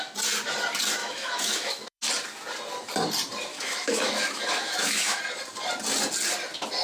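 Steel tie wire being twisted tight by hand around a wooden brace to hold a door jamb: repeated scratchy metallic scraping and clinks of wire on wood, about once a second.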